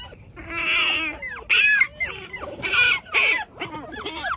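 Pekingese puppy whining: a run of about ten short, high-pitched cries. It is crying to get to its mother.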